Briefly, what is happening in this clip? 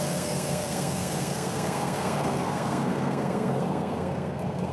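A steady engine hum under an even rushing hiss.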